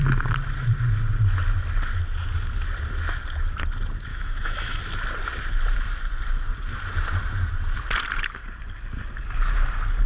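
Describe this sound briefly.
Seawater rushing and sloshing over a GoPro as it skims along the ocean surface, dipping in and out of the waves.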